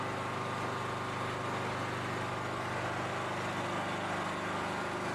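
A small engine running steadily with an even, unchanging hum.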